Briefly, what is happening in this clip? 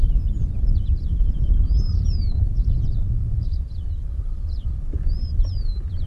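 An uneven low rumble of wind on the microphone. Over it, birds chirp and whistle throughout in short rising and falling calls, and insects buzz faintly at times.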